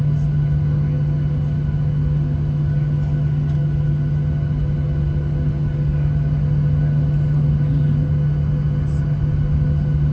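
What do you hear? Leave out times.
Jet airliner's engines running at taxi power, heard inside the passenger cabin: a steady low drone with a strong constant hum.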